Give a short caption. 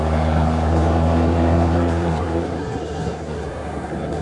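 BMW K1600GT's inline-six engine pulling steadily under throttle, its note rising slowly as the bike gathers speed.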